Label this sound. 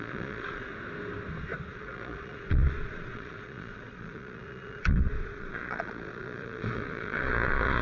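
fire truck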